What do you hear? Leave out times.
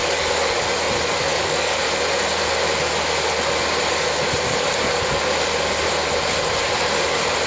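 Excavator diesel engine running steadily.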